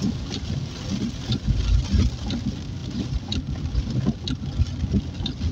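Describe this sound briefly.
Irregular patter and ticking of rain striking the car, heard from inside the cabin over the low rumble of the car driving on a wet road.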